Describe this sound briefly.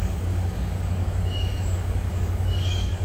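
A steady low hum, like a running motor.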